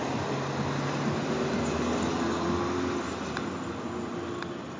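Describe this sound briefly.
Road traffic noise.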